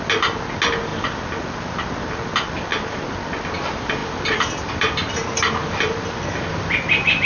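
Bird chirping in short, sharp, scattered notes, with a quick run of chirps near the end.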